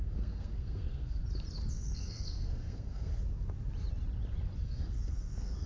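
Steady low outdoor rumble with songbirds calling: a run of quick, high, downward-slurred chirps about two seconds in and another near the end, over faint footsteps on a paved path.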